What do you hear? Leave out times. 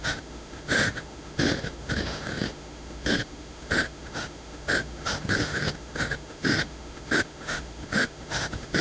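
Fountain pen nib scratching across lined paper as Korean letters are handwritten.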